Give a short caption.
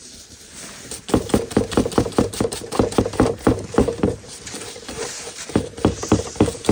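Knife chopping on a wooden cutting board.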